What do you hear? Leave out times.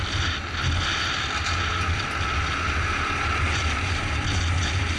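Motorcycle cruising at steady speed: engine running steadily, with wind buffeting the microphone.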